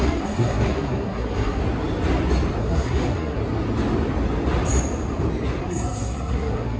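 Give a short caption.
New York City subway train pulling into an underground station and slowing along the platform. Its wheels on the rails make a steady heavy rumble, with clacks over the rail joints and a few short high squeals from the wheels.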